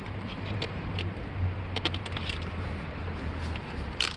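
Scattered clicks and light rattles of hands working the straps and fittings of a hitch-mounted bike rack, with a sharper click near the end, over a steady low hum.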